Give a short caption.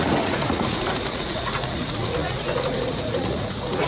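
Gauge 3 model train running on garden track, its wheels clattering rapidly over the rail joints.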